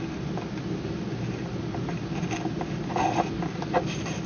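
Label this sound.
coffee maker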